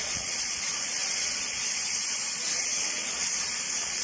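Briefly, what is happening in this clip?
Oxy-acetylene torch flame hissing steadily as it burns against a steel pipe.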